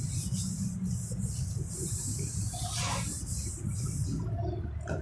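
Felt whiteboard eraser wiping across a whiteboard in repeated hissing strokes, about two a second, stopping a little after four seconds in, followed by a single tap near the end, over a steady low hum.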